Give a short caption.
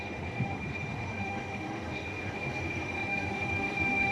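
Intercity train hauled by an E.464 electric locomotive rolling past, its coaches' wheels squealing on the rails in a steady high-pitched whine over the rumble of the running gear, growing louder as the coaches go by.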